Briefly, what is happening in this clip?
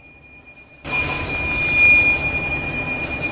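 Fujitec elevator.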